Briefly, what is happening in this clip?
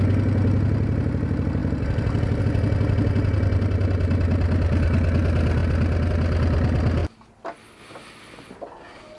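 1979 Harley-Davidson FXS Shovelhead's 80-cubic-inch V-twin running steadily at low speed.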